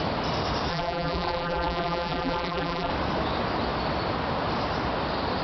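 A small stream running with a steady babble of water, with a few faint high bird chirps.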